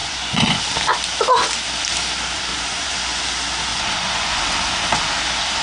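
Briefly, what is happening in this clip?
Food sizzling in a nonstick frying pan as it is stirred with a wooden spoon.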